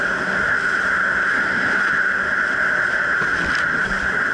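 Jet ski running at a steady speed, its engine drone constant and unchanging over the rush of water.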